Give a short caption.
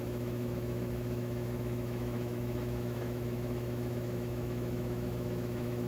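Brastemp BWK14 14 kg top-load washing machine spinning a load of towels at full spin speed: a steady motor and drum hum with no knocking, a smooth spin.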